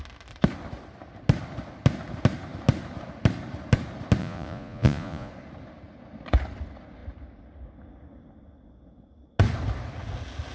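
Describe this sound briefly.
Aerial fireworks shells bursting.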